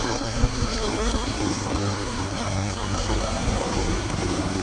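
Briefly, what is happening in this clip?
Vehicle engine running steadily at road speed under a constant rush of wind and road noise. The engine note shifts in pitch a few times.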